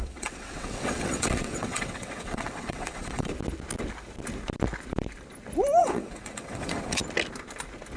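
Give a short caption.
Hardtail mountain bike descending a leaf-covered dirt trail at speed: tyres rumbling over the ground, with chain and frame rattling and clicking over roots and bumps, and sharp knocks from hard hits, the loudest just as it begins.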